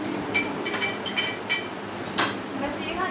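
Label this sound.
cutlery clinking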